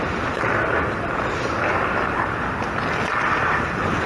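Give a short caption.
Ice hockey rink sounds: skate blades scraping and hissing on the ice, with several sharp knocks from sticks and puck.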